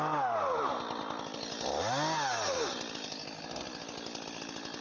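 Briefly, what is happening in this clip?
Two-stroke chainsaw running.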